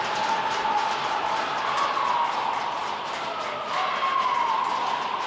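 Echoing ice-rink ambience: faint distant voices and a steady hiss, with scattered light clicks.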